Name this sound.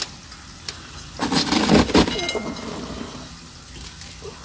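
slurping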